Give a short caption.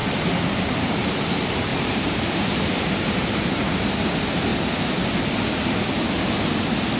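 Waterfall: a loud, steady rush of a heavy volume of falling water.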